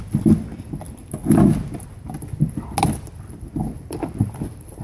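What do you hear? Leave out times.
A Carolina Dog chewing and gnawing a raw venison shoulder blade, with irregular crunches and clicks of teeth on bone, meat and sinew.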